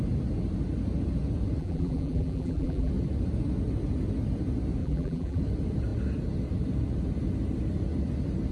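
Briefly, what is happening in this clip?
Steady low rumble of jet engine and airflow noise heard inside the cabin of an Airbus A320 airliner from a window seat over the wing, descending on approach to land.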